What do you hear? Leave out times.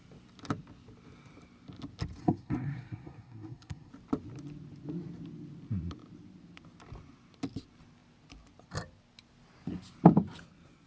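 Irregular clicks, scrapes and knocks of a tool prying a metal Romex cable staple out of a wooden attic joist.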